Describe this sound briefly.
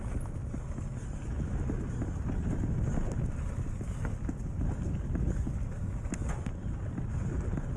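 Wind buffeting the camera microphone on a mountain bike riding fast on a dirt forest track, a steady low rumble with tyre noise and a few brief knocks from bumps.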